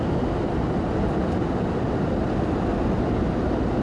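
Steady road and engine noise heard inside a moving car's cabin, an even rumbling hiss with no distinct events.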